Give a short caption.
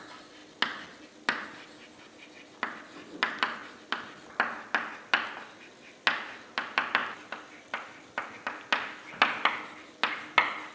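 Chalk tapping against a chalkboard while writing.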